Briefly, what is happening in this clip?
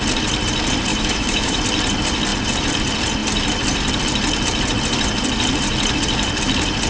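K'nex model four-cylinder engine, solar powered, running steadily: its plastic gears and linkages turn with a continuous fast clicking whirr.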